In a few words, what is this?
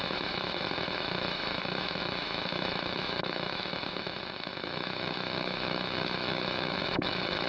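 crackling noise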